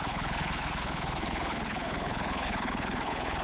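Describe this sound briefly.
Bell Boeing MV-22 Osprey tiltrotor hovering in helicopter mode with its nacelles tilted upright: a loud, steady drone of its proprotors and turboshaft engines.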